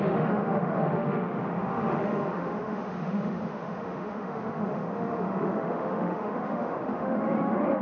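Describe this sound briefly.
A Sukhoi fighter jet flying overhead, its engines making loud, continuous jet noise that swells and eases as the aircraft manoeuvres.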